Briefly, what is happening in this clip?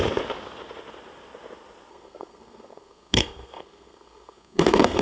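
30 mm fan-firing firework battery going off.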